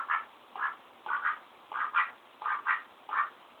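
Indian Runner duck giving soft, short quacks, mostly in quick pairs, repeating about every half second.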